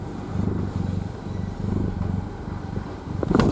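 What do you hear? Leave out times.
Elderly domestic cat purring faintly and steadily, the purr swelling and fading in slow cycles.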